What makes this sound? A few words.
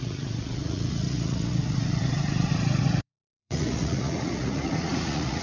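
vehicle engine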